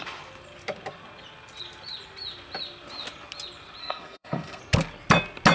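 Wooden pestle pounding green chilies in a heavy wooden mortar. The dull knocks start about four and a half seconds in and come about three a second. Before that, soft clicks of chilies dropping into the bowl and faint repeated high chirps.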